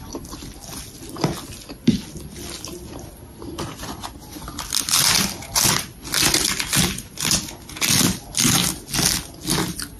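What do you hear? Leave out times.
A person eating chicken and rice close to the microphone: chewing and biting.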